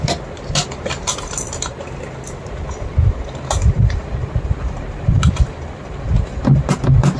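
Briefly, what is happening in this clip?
Scattered light clicks and knocks of small plastic toys and balls being bumped about, with soft low thumps, as a baby crawls among them on a foam play mat.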